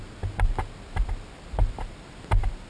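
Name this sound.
footsteps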